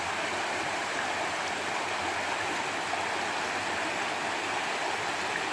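A woodland stream flowing steadily, water rushing with an even hiss.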